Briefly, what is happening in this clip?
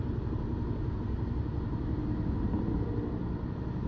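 Honda VFR800Fi's V4 engine running at low speed under the rider, a steady low rumble that swells a little a few times as the throttle is opened.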